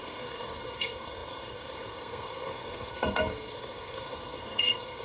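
Beef chunks sizzling gently in an enamelled cast-iron pot as whole spices are added. A sharp knock on the pot with a brief ring a little past three seconds in, and lighter clicks near the start and near the end.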